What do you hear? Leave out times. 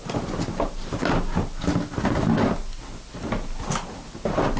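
Cardboard case and shrink-wrapped trading-card boxes being handled and slid out: irregular rustling and scraping with several dull thuds.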